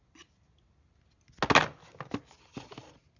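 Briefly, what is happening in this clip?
Handling noise from turning a mobile hotspot over in the hand near its cardboard box.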